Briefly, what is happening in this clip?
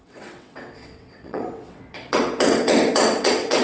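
Hammer striking a chisel against the tiled concrete wall, chipping around a broken pipe elbow.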